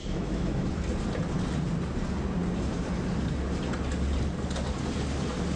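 Tram running along the track: a steady low rumble and rattle of the car on the rails, with a few short clicks and a brief squeak from the wheels.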